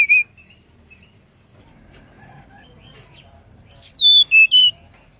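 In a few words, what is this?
flycatcher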